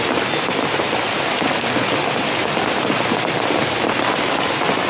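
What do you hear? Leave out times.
Steady rain falling on forest foliage, a constant hiss scattered with many separate drop hits.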